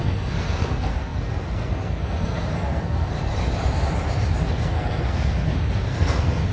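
Diesel locomotives of a freight train rumbling steadily as the train rolls by, with one sharp click a little over five and a half seconds in.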